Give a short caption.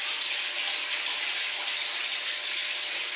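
Water from a pump's delivery pipe pouring steadily into a testing tank as the tank fills, a continuous rushing with no pauses.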